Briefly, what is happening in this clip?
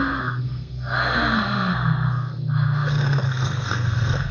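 A woman breathing hard in and out through her nose and wide-open mouth as a breathing exercise.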